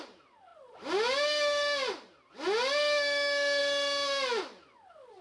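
Brushless electric motor of a Multiplex EasyStar RC plane run in throttle bursts up to full power. It gives a high, steady whine that winds down with falling pitch three times and spins back up twice, then stops near the end.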